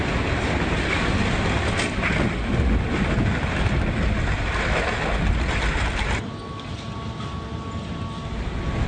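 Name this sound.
crusher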